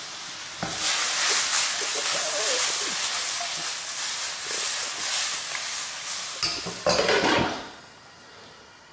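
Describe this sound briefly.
Prawns and vegetables sizzling in a very hot wok, with a sharp knock as the prawns go in and louder sizzling while the wok is tossed over the flame.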